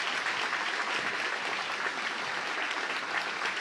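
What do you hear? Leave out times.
Audience applauding: dense, steady clapping.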